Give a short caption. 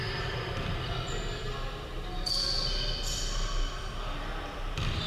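Basketball game on a hardwood gym court.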